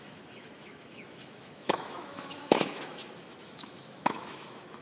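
Tennis ball struck by racket strings and bouncing on a hard court during a point: a few sharp, separate pops over a hushed stadium, the loudest about halfway through.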